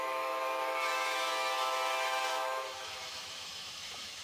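Amtrak GE Genesis diesel locomotive's air horn sounding one long chord that cuts off about three seconds in. The running noise of the approaching train lies beneath it and carries on after the horn stops.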